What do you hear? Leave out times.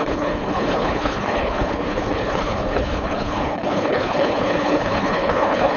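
Boeing 767-300ER's turbofan engines running at idle: a steady hum and whine that holds at one pitch.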